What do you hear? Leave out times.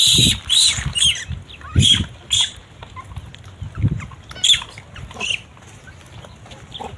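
Rhesus macaques calling from a troop.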